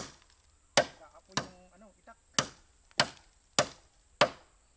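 Bolo knife (itak) chopping into lawiswis bamboo stems: sharp strikes at a steady pace of roughly one every half second or so, about seven in all.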